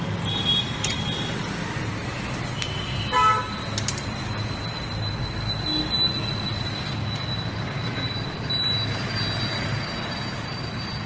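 Street traffic rumbling steadily, with several short vehicle-horn toots, the longest about three and a half seconds in, and a thin high whine through the second half.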